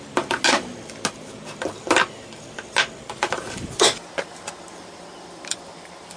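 Plastic quick-release bar clamps and plywood pieces handled on a workbench: a dozen or so sharp clicks and knocks, irregularly spaced and loudest in the first half, then a single light tap near the end.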